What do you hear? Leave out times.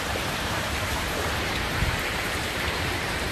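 Steady hiss of rain falling.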